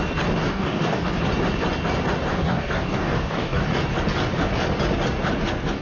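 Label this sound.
freight train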